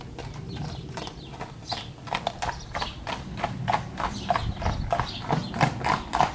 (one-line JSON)
{"title": "propach, horses - Propach, horses", "description": "man running to the shelter with two horses before thunderstorm.\nrecorded july 2nd, 2008.\nproject: \"hasenbrot - a private sound diary\"", "latitude": "50.85", "longitude": "7.52", "altitude": "256", "timezone": "GMT+1"}